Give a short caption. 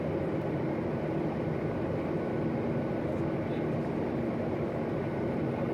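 Jet airliner cabin noise in flight, heard from a window seat over the wing: the steady rush of the engines and airflow through the fuselage, with a few faint steady hums underneath.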